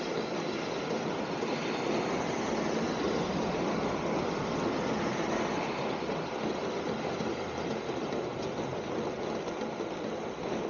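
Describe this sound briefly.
Steady rain falling on a corrugated metal roof, a dense, even patter.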